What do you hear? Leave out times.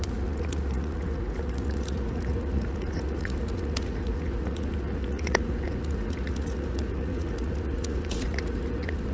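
Cats crunching and chewing dry kibble from a bowl, close up.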